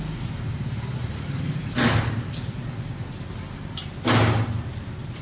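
Diluted shampoo poured from a steel mug onto a wet dog's coat: two short splashing pours, about two seconds apart, over a steady low rumble.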